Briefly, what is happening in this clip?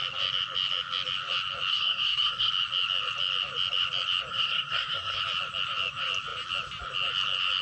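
Dense chorus of frogs calling without pause: a steady high trilling over many quicker, lower pulsed calls.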